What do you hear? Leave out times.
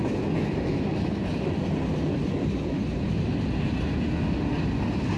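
Freight train's covered hopper cars rolling past at speed: a loud, steady rumble and rattle of steel wheels on the rails.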